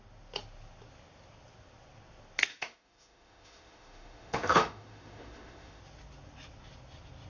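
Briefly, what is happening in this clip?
Handheld hole punch clicking as it punches a small paper tag, among a few other short clicks and knocks of tools and paper being handled.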